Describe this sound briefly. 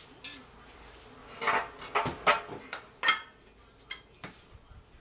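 Metal clinks and clanks as tools and parts are handled under a truck while its fuel tank is being worked loose.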